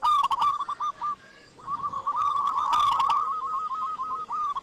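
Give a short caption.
Zebra dove (perkutut) cooing.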